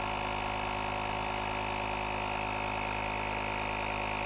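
Cordless air compressor built into a JF.EGWO jump starter running steadily as it pumps up a van tyre through its hose, a loud, even motor buzz that cuts off abruptly at the end, as the unit stops by itself at its preset pressure.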